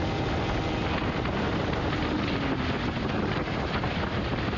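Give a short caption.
Wind buffeting the microphone over a motorcycle engine held at a steady high speed.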